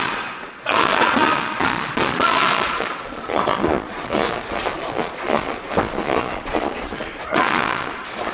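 Boxing gloves striking focus pads: sharp smacks in a quick flurry a second or so in, then scattered single and double hits, with a loud single hit about seven and a half seconds in.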